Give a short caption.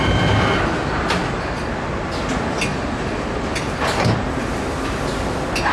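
Automated engine assembly-line machinery running over a steady factory hum.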